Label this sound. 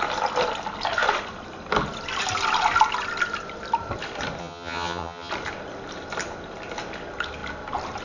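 water splashing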